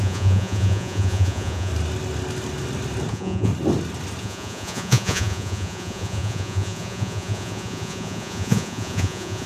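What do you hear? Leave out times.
ZiU-682G trolleybus on the move.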